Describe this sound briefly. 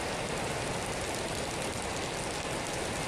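Steady rain falling on a concrete yard and on broad plant leaves: a constant even hiss, flecked with the small ticks of single drops striking.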